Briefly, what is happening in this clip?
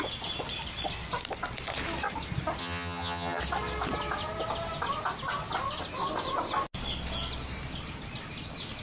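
Chicks peeping.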